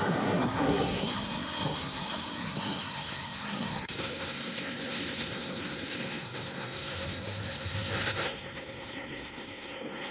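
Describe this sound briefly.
Gas welding torch flame hissing steadily while a steel tube joint is welded.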